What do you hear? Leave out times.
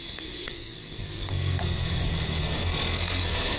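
Kawasaki KLX110 pit bike with a 143 cc big-bore kit, its single-cylinder four-stroke engine ridden hard.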